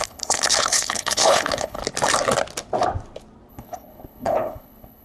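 Glossy chrome trading cards being shuffled and slid against each other by hand: a dense crinkling rustle for about three seconds, then a few light clicks and a short scrape.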